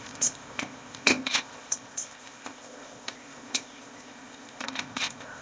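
Westinghouse Casanova 42-inch ceiling fan running, with irregular sharp ticks and clicks throughout and a cluster of them near the end. A steady low hum cuts out about a second in, at a loud click, and comes back near the end.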